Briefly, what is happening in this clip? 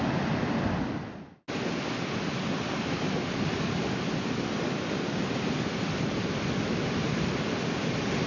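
Steady roar of breaking surf.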